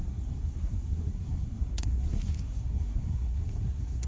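Steady low rumble of wind buffeting the camera microphone, with a few faint, short clicks from the spinning reel being handled, about two seconds in and again near the end.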